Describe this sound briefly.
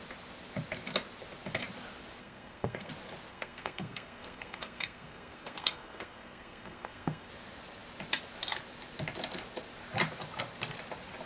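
Hydraulic trolley floor jack being worked, its mechanism giving off irregular light clicks and ticks while its saddle presses up into a sneaker.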